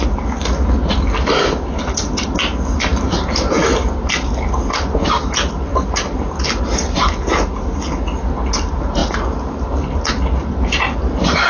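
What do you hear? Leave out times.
A person chewing and eating chicken, pulling the meat off the bone by hand, heard as irregular short clicks and smacks of mouth and fingers.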